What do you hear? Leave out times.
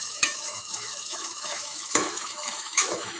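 Boiling coconut milk mixture sloshing as a metal ladle stirs it in a pot, with a few sharp knocks of the ladle against the pot.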